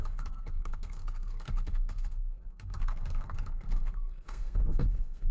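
Typing on a computer keyboard: a fast, uneven run of key clicks, with a heavier bump about four and a half seconds in.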